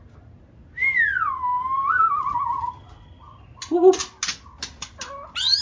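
White-rumped shama singing: one long whistled note gliding down and ending in a warble, then a run of sharp clicks and a quick rising note near the end.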